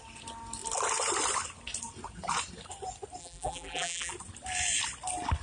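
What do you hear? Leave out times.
Pond water splashing and sloshing in several separate bursts as someone wades through shallow water and lowers a clay pot into it. A few short, pitched animal calls sound between the splashes.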